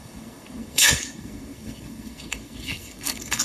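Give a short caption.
Laminated paper cards on a metal binder ring being flipped over one at a time.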